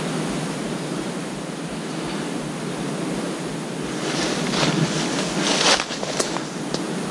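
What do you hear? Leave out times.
A steady rushing hiss of outdoor background noise, with a few brief louder rustles scattered through it.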